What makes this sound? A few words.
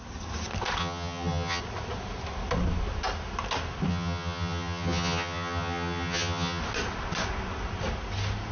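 knocks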